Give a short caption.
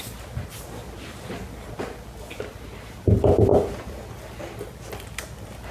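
A person chewing a mouthful of buttered toast, with faint wet mouth clicks.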